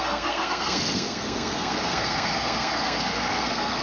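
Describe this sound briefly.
2019 International A26 12.4-litre inline-six diesel starting on a test stand.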